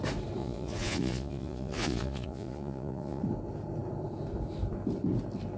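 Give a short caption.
Kitchen handling noises: scattered clicks and knocks of a cupboard, a bottle and pots and utensils.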